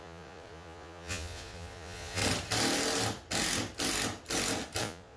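Cordless power driver running in bursts, driving screws into a vinyl canoe gunwale: a click, then one run of about a second followed by three or four short bursts.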